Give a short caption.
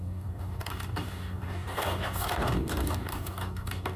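Hands picking at and pulling the fluffy fur off a Fluffie Stuffiez plush toy.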